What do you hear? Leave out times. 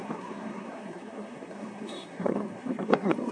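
Steady road and engine noise of a moving vehicle, with wind rushing across the microphone and swelling irregularly.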